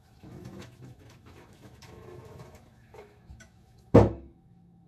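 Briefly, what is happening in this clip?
Kitchen handling sounds: small clinks and rustles of pots and utensils over a low steady hum.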